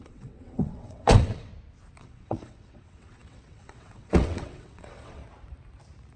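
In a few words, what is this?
car door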